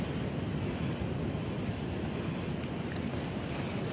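Steady wind noise buffeting the microphone, a low, even rumble with a faint hiss of water behind it and no distinct events.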